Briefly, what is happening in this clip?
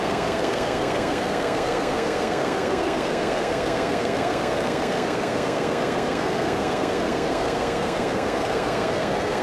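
Concrete pole spinning machine running, with steel pole moulds turning on their support wheels: a loud, steady noise that does not let up.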